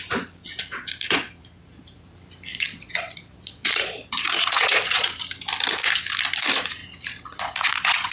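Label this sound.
wrapping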